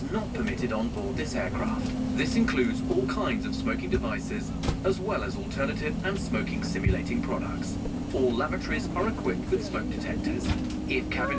Soundscapes > Indoors
Airplane security announcement right before taking off Swiss airline Recorded with Tascam Portacapture X6
plane, aircraft, runway, field-recording, Announcement, takeoff, airplane, take-off